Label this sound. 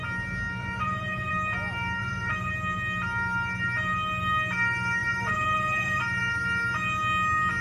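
police siren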